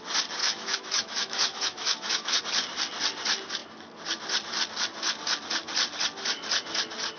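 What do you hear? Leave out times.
Plastic spice shaker jar shaken to sprinkle dry seasoning.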